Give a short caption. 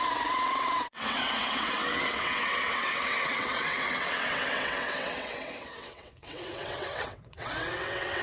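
Small electric motor whirring, its pitch wavering up and down as the load changes, broken off abruptly several times.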